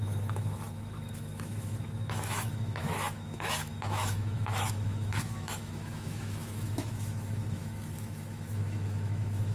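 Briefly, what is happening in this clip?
A spoon scraping sliced spring onions and chillies off a plastic cutting board into a pot, in a run of short, irregular scrapes and taps. A steady low hum sits underneath.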